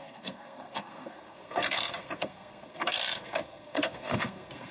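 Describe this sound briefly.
Plastic dashboard trim of a Mercedes-Benz W212 E-Class being pried and pulled off by hand: a series of sharp clicks and knocks as the trim clips let go and the panels are handled.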